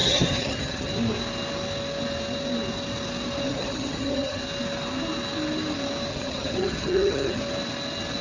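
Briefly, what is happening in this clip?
Cordless stick vacuum cleaner running as it is pushed over a hard floor.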